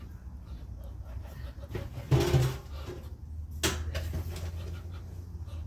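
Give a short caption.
Domestic hens clucking.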